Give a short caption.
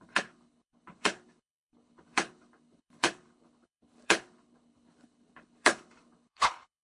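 Kitchen knife chopping a bar of milk chocolate on a bamboo cutting board.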